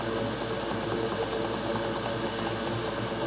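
Hot air rework station's blower running steadily, a constant fan hum.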